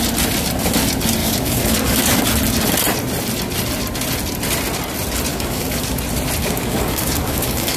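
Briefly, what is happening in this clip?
Loaded metal shopping cart rolling across a store floor: a steady rolling noise under a warehouse store's background hum.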